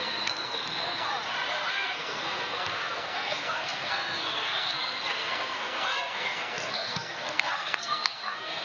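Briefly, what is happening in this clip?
Busy volleyball tournament hall: constant echoing chatter of many voices, with volleyballs being struck and bouncing on the wooden courts and scattered high squeaks from sneakers on the floor.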